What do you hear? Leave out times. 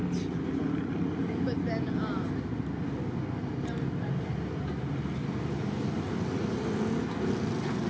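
Street ambience: car traffic running along the road, with indistinct talking that never forms clear words.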